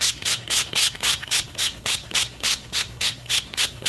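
A finger-pump mist bottle of setting spray being spritzed at the face in quick, even pumps, about four hissing sprays a second.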